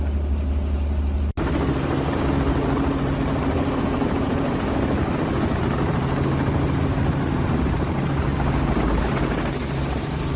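Helicopter rotor and engine running steadily at flight power, heard from inside the cabin as it lifts off. The sound cuts off briefly twice near the start.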